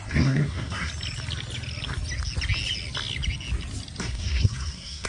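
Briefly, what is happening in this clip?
Scattered faint bird chirps and twitters over a steady low rumble.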